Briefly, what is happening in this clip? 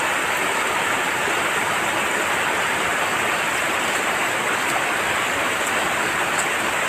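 Steady, even outdoor hiss with no distinct events, with a thin, steady high-pitched whine above it.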